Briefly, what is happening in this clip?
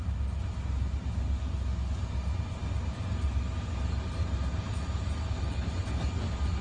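Buffalo & Pittsburgh Railroad freight train's diesel locomotives and cars running past, a low rumble that grows steadily louder.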